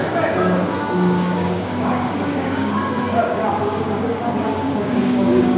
One of the noisiest cities in Europe. Some local friends listened to birds singing in their terrace for the first time. Quarantine is revealing our acoustic community.